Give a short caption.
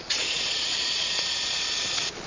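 A camcorder's zoom lens motor whirring as the lens zooms out.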